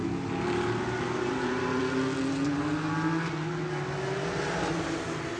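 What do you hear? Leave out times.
Race car engine running.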